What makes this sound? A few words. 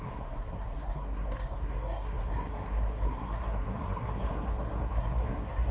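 bus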